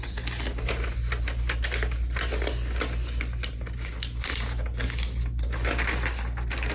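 A sheet of paper being folded by hand along its lines and pressed into creases: irregular rustling and crinkling with short scrapes as the folds are smoothed flat.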